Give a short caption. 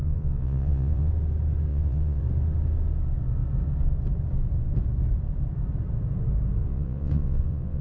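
Car driving at a steady pace: continuous low rumble of engine and tyre noise.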